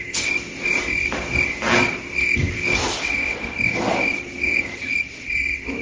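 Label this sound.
cricket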